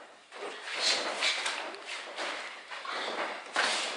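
Footwork scuffing on a boxing ring's canvas and padded boxing-glove hits from two children sparring: a run of short thuds and scuffs, the sharpest near the end.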